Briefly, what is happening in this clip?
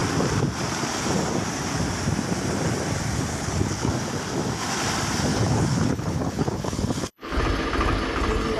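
Floodwater rushing and churning over a submerged road, a steady loud noise.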